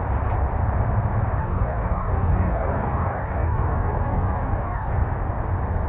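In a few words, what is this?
RC plane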